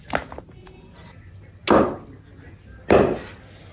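Three chops of a blade through turkey meat on a board: a lighter one, then two hard chops a little over a second apart, each with a short ringing tail.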